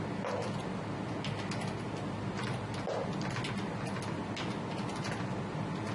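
A Siberian husky puppy gnawing a braided chew stick: irregular sharp clicks and crunches of teeth on the chew, with two louder ones about half a second in and about halfway through.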